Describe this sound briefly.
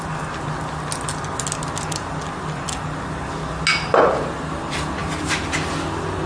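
A silicone pastry brush dabs egg wash onto soft bread dough in faint scattered ticks over a steady low hum.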